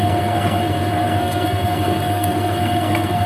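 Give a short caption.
Meat being stirred in a metal frying pan, with four sharp clinks of utensils against the pan.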